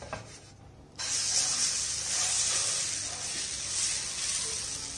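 Green gram (pasi payaru) dosa batter sizzling as it is poured and spread on a hot, lightly oiled frying pan. The sizzle starts suddenly about a second in and slowly dies down.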